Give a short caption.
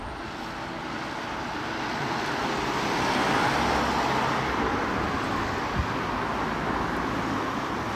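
Road traffic on the street alongside.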